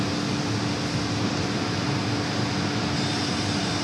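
7 HP commercial cold-room condensing unit running on R22 while refrigerant is being charged: the compressor gives a steady hum over the even noise of the condenser fan.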